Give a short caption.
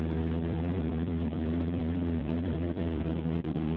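Cessna 172P's four-cylinder Lycoming engine and propeller running steadily in flight, heard inside the cabin as an even, unchanging drone.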